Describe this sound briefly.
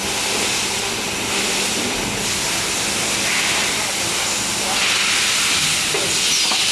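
Jwell extrusion blow molding machine running, with a continuous air hiss over a faint hum and a few light mechanical clicks.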